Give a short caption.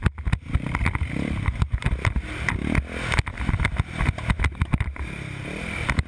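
Motocross bike engine revving hard as the bike is ridden round a dirt track, heard from on board with heavy wind noise and knocks breaking up the sound.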